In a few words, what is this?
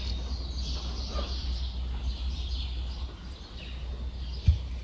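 ambient noise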